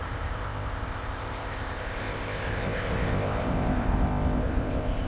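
BMW E46 3 Series car running at low speed, its engine hum and road noise growing steadily louder as it approaches.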